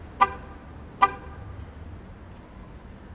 Catalpa Ave, Ridgewood, NY, USA - Catalpa Avenue
Catalpa Avenue, Ridgewood: Church bells and street sounds.